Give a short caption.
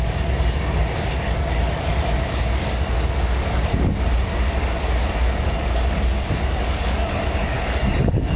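A freight train's three diesel locomotives, a GE Dash 9, a GE Dash 8 and an EMD SD75, pass in turn with a steady low engine rumble. Wheels clatter and click on the rails throughout.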